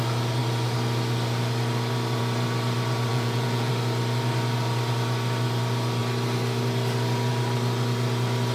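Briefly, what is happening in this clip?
1950 Hardinge HLV lathe running.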